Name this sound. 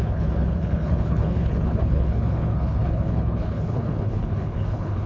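bus engine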